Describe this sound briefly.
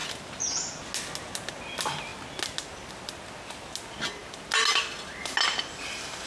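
Irregular sharp knocks and snaps of thin dry wood being split and broken by hand into kindling for a small open fire, with a few louder cracks.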